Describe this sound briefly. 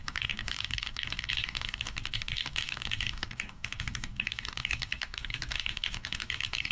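Continuous fast typing on a Jacky Bear 65 mechanical keyboard fitted with Krytox 205g0-lubed Alpaca linear switches, a full polycarbonate plate and CRP R4 keycaps. It makes a dense, steady stream of key clacks.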